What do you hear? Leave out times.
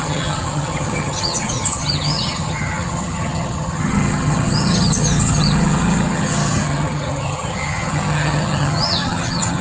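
Birds chirping on and off, while two motor vehicles pass along the road.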